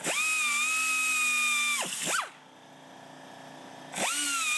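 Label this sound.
air grinder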